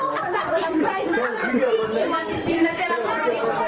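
Group chatter: several people talking over one another in a room.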